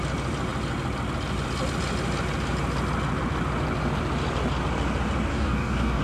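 De Havilland Beaver's radial engine running at low power as the plane taxis past, a steady low drone that grows a little louder toward the end.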